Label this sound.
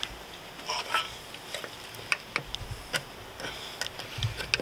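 hand tools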